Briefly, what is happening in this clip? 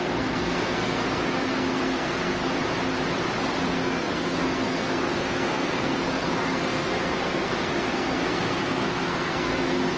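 Steady hum and rushing air from a TEMU2000 Puyuma electric multiple unit standing at the platform, its air conditioning and onboard equipment running, with two steady low tones under the noise.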